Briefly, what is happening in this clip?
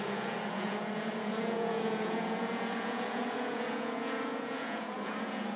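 A field of four-cylinder dirt-track stock cars racing, several engines revving and backing off together through the turns.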